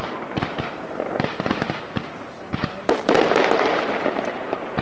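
Fireworks display: a running crackle of small sharp reports, with a cluster of louder bangs a little after three seconds in.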